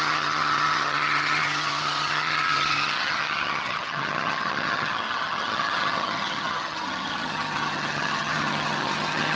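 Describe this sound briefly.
Weight-shift ultralight trike's engine and propeller running while it taxis on grass, its note holding fairly steady with a slight rise and fall.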